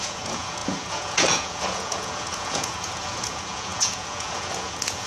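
Charcoal fire in a clay stove crackling under clams and beef on a wire grill rack, with a steady hiss and a few sharp pops. The loudest is a crack about a second in.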